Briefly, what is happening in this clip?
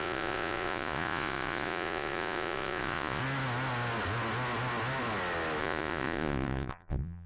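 Two-stroke chainsaw at full throttle cutting through a small white pine trunk, its pitch dipping and dropping as the chain bogs down in the wood.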